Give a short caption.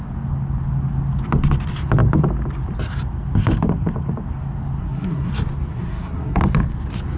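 Pelican 1400 hard plastic case being handled, tilted and turned on a table.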